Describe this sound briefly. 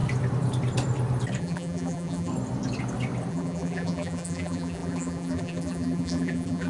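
Water dripping and trickling over a steady low hum, with many small scattered clicks.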